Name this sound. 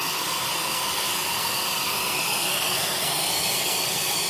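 pink noise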